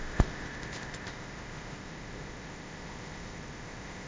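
Steady electrical mains hum from the microphone and sound system. A single sharp click comes about half a second in, after which the hum drops a little in level, and a few faint ticks follow.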